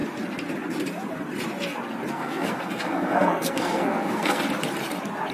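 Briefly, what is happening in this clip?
Indistinct chatter of several people's voices in the open air, with a few faint clicks.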